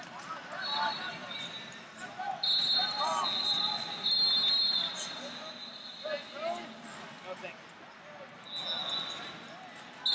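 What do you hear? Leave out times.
Busy wrestling-tournament hall.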